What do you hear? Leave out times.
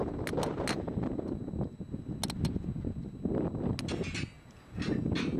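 Gusty wind buffeting the microphone as a fluctuating low rumble, with scattered sharp clicks and knocks throughout.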